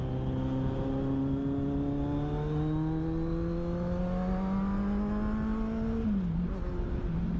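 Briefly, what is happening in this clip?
Kawasaki Z800's inline four-cylinder engine through an Akrapovic exhaust, running under throttle while riding.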